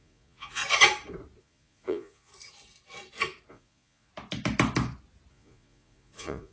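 Soft scrapes and light taps of a small hand tool working wet acrylic paint at the canvas edge, in several short bouts.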